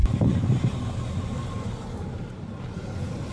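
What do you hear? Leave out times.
Car running on a road, heard from inside the cabin.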